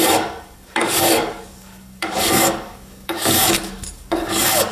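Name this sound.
file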